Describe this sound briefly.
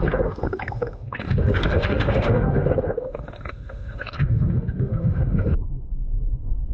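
Heard underwater.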